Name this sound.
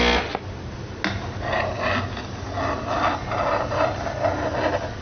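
espresso machine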